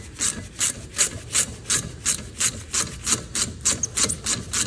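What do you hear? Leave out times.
Hand ratchet and socket turning a front brake caliper bolt.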